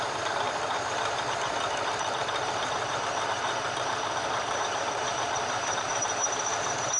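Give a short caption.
An old metal lathe running at slowed speed while a half-inch twist drill in the tailstock bores a hole out to its finish size.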